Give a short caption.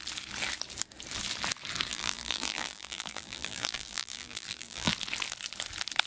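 Reformed gym chalk being crushed by hand: a continuous run of crisp, crackling crunches with brief pauses.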